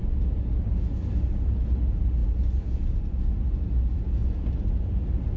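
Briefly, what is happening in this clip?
Steady low rumble of a vehicle driving on a gravel road, heard from inside the cabin: engine and tyre noise.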